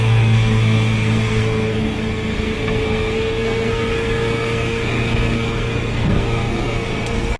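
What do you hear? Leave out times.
Bayliner motorboat's engine running steadily under way, a low, even hum.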